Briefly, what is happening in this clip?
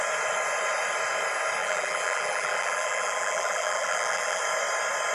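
Craft heat embossing tool (heat gun) running steadily, its fan giving an airflow hiss with a steady whine, as it melts embossing powder.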